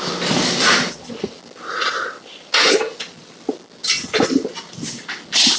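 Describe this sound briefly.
Irregular taps, knocks and scratchy scrapes of a four-foot level and a pencil being worked against a wall while a level line is marked, with a few longer rasping scrapes.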